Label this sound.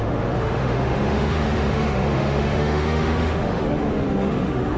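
kart engine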